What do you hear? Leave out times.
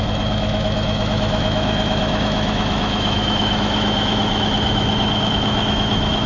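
Cummins NTC 400 inline-six diesel of a 1972 Peterbilt 359M idling steadily.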